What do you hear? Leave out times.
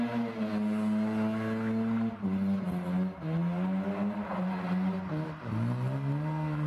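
Bridgeported Mazda 13B rotary engine in a Mazda 626 revving hard through a skid: the revs are held high, drop and climb again several times, over steady tyre screech.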